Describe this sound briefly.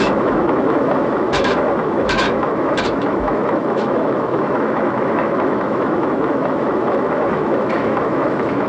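Concrete-mixing plant machinery running with a steady rumbling churn.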